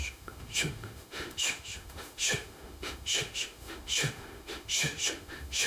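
A man making sharp, breathy puffs of air in a steady rhythm, a little more than one a second, with no voiced words.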